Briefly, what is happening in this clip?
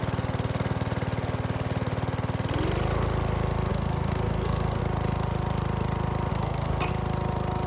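Old Briggs & Stratton single-cylinder engine on a 1985 yard vacuum being pull-started. About six pulls of the recoil starter turn it over without catching.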